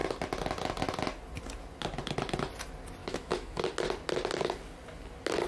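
Fingernails tapping and scratching on a cardboard box, in quick clusters of clicks, with one louder knock near the end.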